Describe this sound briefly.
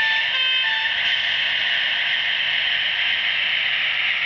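Model trains running on the layout's track: a steady whirring rattle of small motors and wheels.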